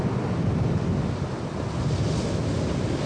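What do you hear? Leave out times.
Ocean waves breaking in the shorebreak, a continuous wash of surf with wind noise on the microphone.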